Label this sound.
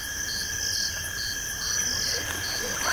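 insects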